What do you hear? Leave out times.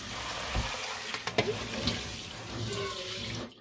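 Barley being rinsed under a kitchen tap in a stainless steel colander in a sink.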